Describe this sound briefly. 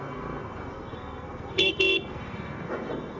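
Yamaha R15's single-cylinder engine running steadily.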